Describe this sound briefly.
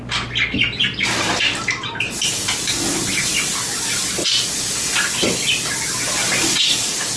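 Sink tap running as a stainless steel mixing bowl is rinsed out, with a few knocks of the bowl against the sink.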